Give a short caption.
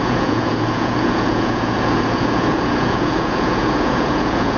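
Class 222 Meridian diesel multiple unit's underfloor diesel engines running at the platform.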